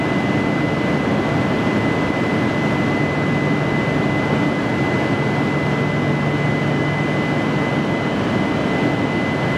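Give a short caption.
Steady hum and rush of a Shinkansen train standing at the platform, its onboard equipment running.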